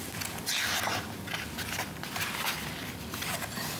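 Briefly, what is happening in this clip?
Paper pages of a flapped paperback photobook being handled and turned.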